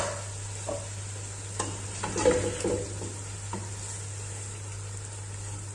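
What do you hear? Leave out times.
Wooden spoon stirring and scraping chicken in a thick tomato-paste sauce sautéing in an aluminium pot, with a sizzle underneath.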